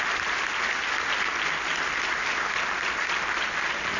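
Audience applauding steadily, a dense continuous patter of many hands clapping.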